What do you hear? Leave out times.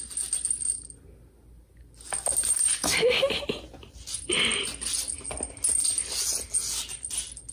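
A small bell on a feather wand cat toy jingling in short bursts as the toy is waved and flicked about.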